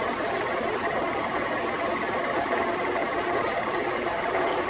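Film projector running, a steady mechanical clatter from its film transport.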